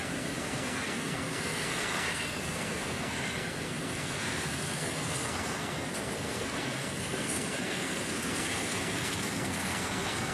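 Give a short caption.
Freight locomotive's air horn blowing two long blasts.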